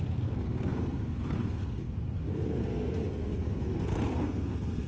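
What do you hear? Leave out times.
Loud motorcycle engines running and revving, the pitch sweeping up and falling away several times.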